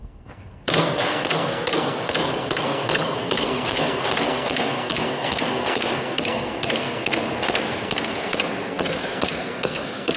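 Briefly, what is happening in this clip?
VFC Glock gas-blowback airsoft pistol fired in a steady string of about thirty shots.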